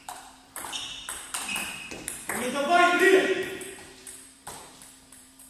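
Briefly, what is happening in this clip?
Celluloid-type plastic table tennis ball struck by bats and bouncing on the table in two fast rallies, heard as quick runs of sharp ticks, with a few single bounces in the lull between them.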